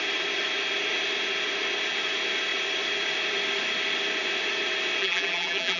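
Creality Space Pi filament dryer's fans running during a drying cycle: a steady whir with several thin, steady whining tones over it.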